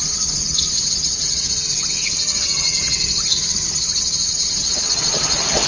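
Crickets and other insects trilling in a steady, high chorus, with a few faint short chirps and a steady low hum beneath.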